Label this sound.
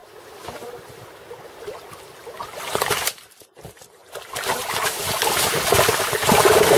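splashing water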